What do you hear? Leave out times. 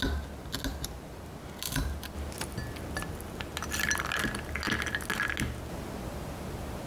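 Dalgona-making sounds.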